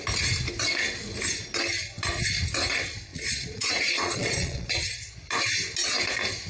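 A metal spoon stirs whole spices, coriander seeds, cinnamon, cloves and black peppercorns, dry-roasting in an aluminium pressure cooker. Repeated scraping strokes on the pan bottom come two to three a second, with the seeds rattling.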